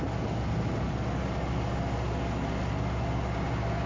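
Motorboat engine running steadily under way, with a low even hum and the rush of water past the hull.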